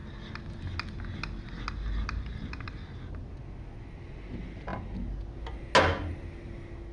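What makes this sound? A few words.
lathe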